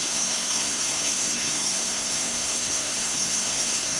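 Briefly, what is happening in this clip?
Aluminium pressure cooker hissing steadily as steam escapes from its pressure valve while the pot is held at cooking pressure, with a faint steady tone running through the hiss.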